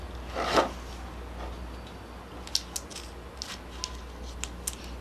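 Handling noise from fingers turning a small metal enamel pin: a short rustle a little under a second in, then several light clicks and taps. A steady low hum runs underneath.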